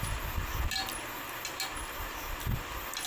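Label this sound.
steel bowl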